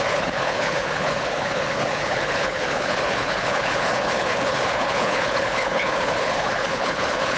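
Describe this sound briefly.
Road and wind noise inside the cab of a GMC Sierra pickup driving at highway speed.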